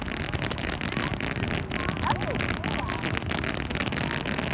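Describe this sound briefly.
Fireworks going off: a dense, steady crackling of many small bursts with no pause.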